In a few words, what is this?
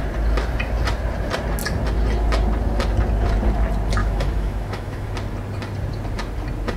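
chewing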